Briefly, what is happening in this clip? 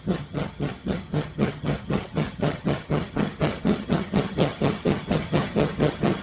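LMS Ivatt Class 2MT 2-6-0 steam locomotive working a mixed freight, its exhaust chuffing in rapid, even beats that grow louder as it approaches. As it passes.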